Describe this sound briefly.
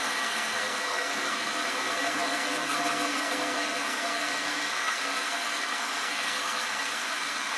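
Steady background whir and hiss with a thin, high, steady whine, like a small fan or motor running throughout.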